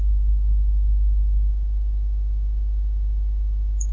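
Steady low electrical hum on the recording, getting slightly quieter a little under two seconds in. A short, high computer-mouse click comes just after the start and another at the very end.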